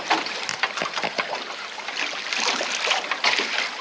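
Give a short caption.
Sea water lapping and splashing against the side of a small fishing boat, with scattered light clicks and knocks at irregular moments.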